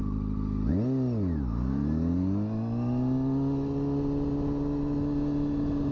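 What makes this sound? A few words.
motorcycle engine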